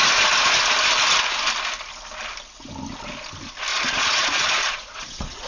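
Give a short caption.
Cockle shells clattering and clinking against each other, the plastic basin and a stainless-steel colander as they are stirred and tipped, in bursts of sharp clicks and rattles.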